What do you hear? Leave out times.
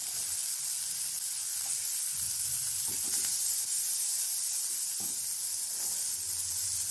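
Chopped onion and vegetables frying in butter in a steel kadhai over a low-medium flame, a steady sizzle. A silicone spatula stirring the pan gives a few light scrapes and taps.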